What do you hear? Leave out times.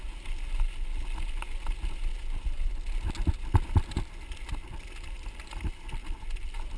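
Mountain bike rolling over a gravel dirt road, heard from a handlebar-mounted camera: a steady low rumble of tyres and wind on the microphone, with a few sharp knocks and rattles from bumps.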